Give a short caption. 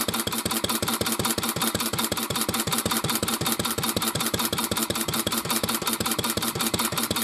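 A Kubota AN single-cylinder, hopper-cooled kerosene stationary engine running steadily, with a fast, even beat of firing strokes.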